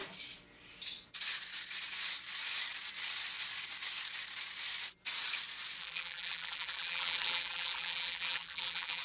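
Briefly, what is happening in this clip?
A two-part DuraBlue aerosol can being shaken hard by hand, its contents rattling fast and continuously, with two short breaks in the shaking; it opens with a few separate knocks. This is the first shaking of the can, before its catalyst is released.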